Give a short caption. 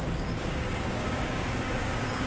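Steady vehicle traffic noise: a continuous low engine hum under an even rush.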